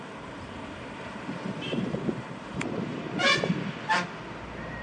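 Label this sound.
vehicle horn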